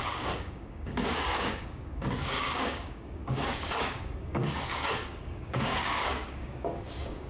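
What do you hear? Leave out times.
Wide drywall taping knife scraped across a patch, spreading and smoothing joint compound.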